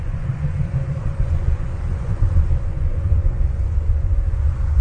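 Wind buffeting the microphone: a dull, fluctuating low rumble.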